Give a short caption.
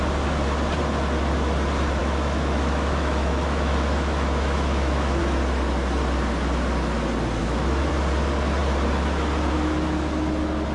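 CAT 312 hydraulic excavator's diesel engine running steadily under working load as the machine swings and digs.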